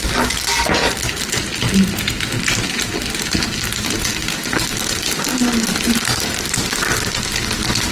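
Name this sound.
frying egg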